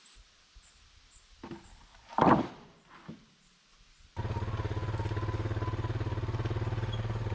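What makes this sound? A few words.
gasoline engine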